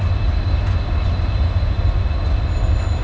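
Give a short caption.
WDP4D diesel-electric locomotive (EMD 16-cylinder two-stroke engine) approaching slowly.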